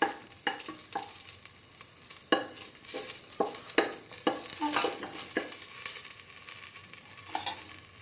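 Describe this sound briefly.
Shallots sizzling in hot oil in a stainless steel pan, with a spatula scraping and clicking against the pan as they are stirred.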